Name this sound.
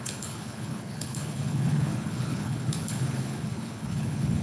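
mouse click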